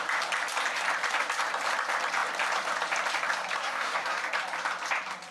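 A small audience applauding, a steady patter of many hands clapping that dies away near the end.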